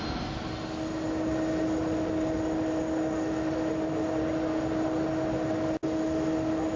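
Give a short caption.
Boeing 757 jet engines (Rolls-Royce RB211 turbofans) running with a steady whine over a rushing roar as the airliner taxis onto the runway.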